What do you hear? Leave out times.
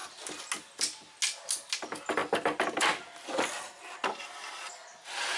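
Weathered wooden pallet slats knocking, clicking and clattering against the pallet frame as they are pried and worked loose by hand.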